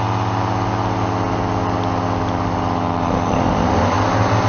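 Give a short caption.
Engine and propeller of a trike powered paraglider running steadily under power, a loud droning tone that drifts a little in pitch with the throttle.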